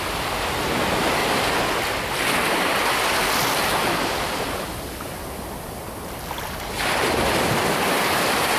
隘門沙灘, Huxi Township - the waves
In the beach, Sound of the waves
Zoom H2n MS +XY
Husi Township, 澎20鄉道, 21 October 2014